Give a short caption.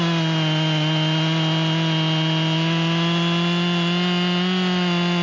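Husqvarna 572 XPG two-stroke chainsaw running at full throttle with its chain buried in a thick red beech log. The engine holds a steady pitch under load, dipping briefly a few times as the cut bogs it and recovering each time.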